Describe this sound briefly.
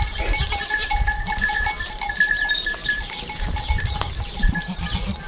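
A herd of goats bleating and shuffling about on bare ground, with scattered knocks and scuffs.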